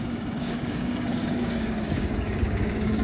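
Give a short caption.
Front-loading garbage truck with a Curotto-Can carry can: the diesel engine and hydraulics run, with a rising whine early on and a string of clanks and bangs as the arm lifts and dumps a wheeled cart.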